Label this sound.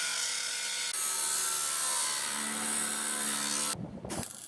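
angle grinder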